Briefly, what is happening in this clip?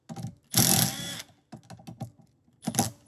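Cordless impact driver with a 14 mm socket running out the Loctited bolts that hold the ring gear to a Can-Am Smart-Lock front differential hub.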